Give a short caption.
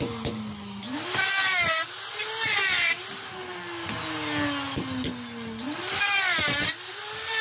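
Small electric grinder with a spinning disc.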